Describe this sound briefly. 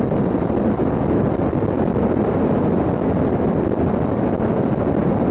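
Steady, even rush of airflow and engine noise from an aircraft in flight, with wind on the microphone.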